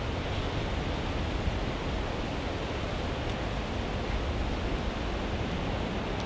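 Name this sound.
forest ambience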